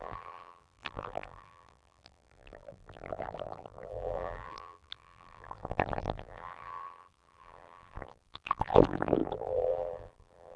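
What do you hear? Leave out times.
Water sloshing and gurgling around an action camera held underwater, heard muffled through its housing.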